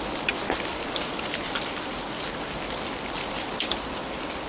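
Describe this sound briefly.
Red squirrel eating at a seed feeder: faint, irregular clicks and crunches as it handles and bites oats and sunflower seeds. A few brief high bird chirps sound in the background.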